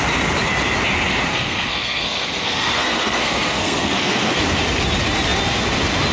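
Ocean surf: a steady rushing roar of breaking waves, louder in the second half, with wind rumbling on the microphone.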